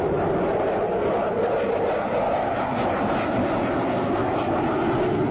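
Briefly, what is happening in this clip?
Aircraft engine noise, loud and steady, with several tones that drift slowly in pitch.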